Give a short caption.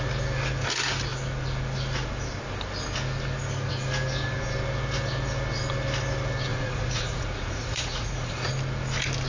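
Handling of a circuit board and a soldering iron while desoldering a swollen capacitor.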